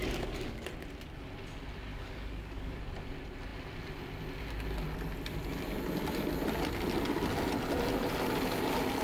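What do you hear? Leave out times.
00 gauge model freight train running on the track: small electric motor whirr with the wheels and wagons rattling over the rails. It is softer early on.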